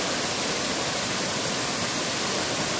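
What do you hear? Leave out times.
Two waterfalls pouring down a rock face into a pool: a steady, even rush of falling water.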